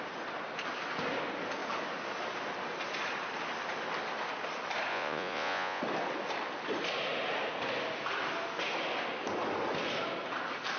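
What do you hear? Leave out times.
Ice hockey practice on an indoor rink: a steady noisy din of skates on the ice, broken by repeated sharp knocks and thuds of pucks and sticks against the boards.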